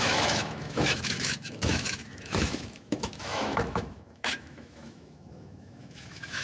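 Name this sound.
trowel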